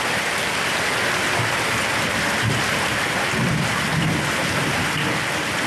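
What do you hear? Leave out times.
A hailstorm with hail and rain falling heavily, a dense, steady patter on the ground and surroundings.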